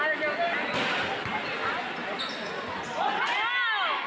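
Basketball bouncing on a hard court, a few sharp thuds about a second in, amid the shouts of players and spectators. A long rising-and-falling shout comes near the end.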